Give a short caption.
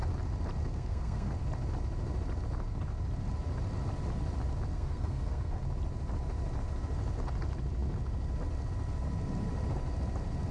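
Helicopter in flight heard from inside its doors-off cabin: steady, loud rotor and engine noise with a few thin, steady high tones running through it.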